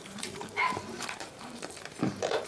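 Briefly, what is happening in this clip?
Close-miked eating sounds of two people eating chicken curry and rice by hand: wet chewing and lip smacks, heard as many short irregular clicks.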